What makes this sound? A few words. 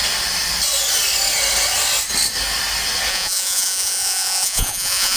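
workshop machine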